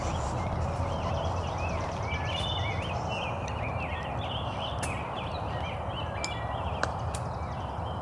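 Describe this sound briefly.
Wild turkeys gobbling and calling in spring woods, among a steady chorus of chirping songbirds.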